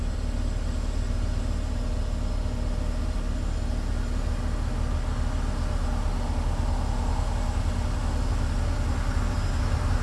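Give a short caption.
An octocopter's eight iFlight brushless motors spinning 9-inch counter-rotating props in flight, giving a steady low hum of several tones.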